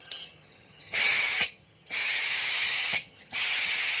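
Iwata WA-101 automatic spray gun being test-fired after repair, releasing compressed air in hissing bursts. A short puff with a faint whistle comes first, then three longer blasts of about half a second, a second and a second, each cut off with a sharp click as the gun shuts.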